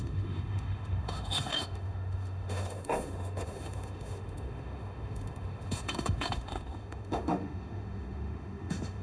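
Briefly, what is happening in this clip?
Metal tongs setting lumps of charcoal onto an aluminium pot lid.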